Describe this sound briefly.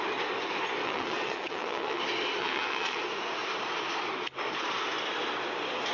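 Subway train running, a steady loud rush of wheel and track noise.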